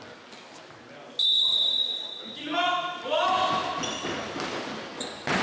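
A referee's whistle blows once, held for about a second, then players shout calls that echo around a large sports hall. Just before the end a sharp slap sounds as the giant kin-ball is struck.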